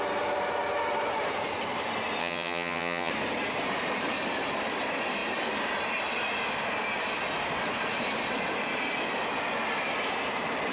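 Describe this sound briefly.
Freight train horn from a CSX GE CW44AC fading and dropping in pitch as the locomotives pass close by. It gives way to empty hopper cars of a rock train rolling past in a steady clatter of wheels over the rails, with a high wavering wheel squeal through it.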